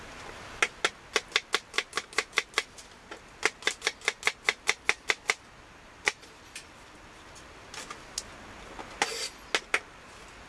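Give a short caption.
Kitchen knife chopping garlic and onion on a wooden cutting board.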